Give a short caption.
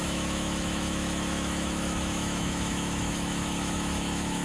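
Small gasoline engine on a homemade portable band sawmill running steadily.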